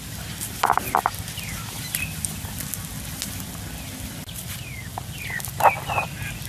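Fire of dry grass and palm leaves burning, with a few sharp crackles and pops. Short bird calls come in twice, in a loud cluster about a second in and again near six seconds.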